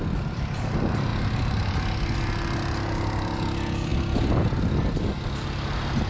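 Side-by-side utility vehicle's engine running steadily with a low hum as it drives past on the sand.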